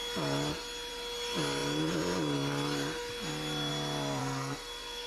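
Black & Decker cordless vacuum running with a steady whine as its head is pushed over a rug; the motor cuts off near the end.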